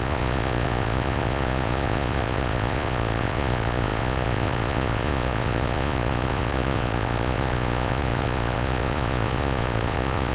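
Echigo TOKImeki Railway ET122 diesel railcar idling while standing, a steady low engine hum. A thin high-pitched tone sounds over it for most of the time, fading out near the end.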